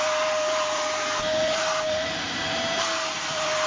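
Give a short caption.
Vacuum cleaner running steadily while its nozzle is passed over a dog's coat.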